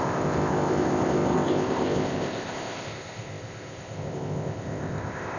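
Ocean waves breaking and washing up a small-pebble beach: one wave swells to its loudest about one and a half seconds in and dies away, then a smaller wash comes in near the end.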